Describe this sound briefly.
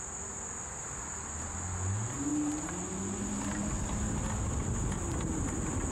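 Insects trilling steadily at a high pitch.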